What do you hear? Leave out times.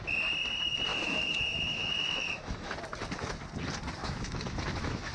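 Downhill mountain bike at speed over a rough, rocky track, heard from a helmet camera: tyres rumbling over dirt and rock and the bike rattling, with wind on the microphone.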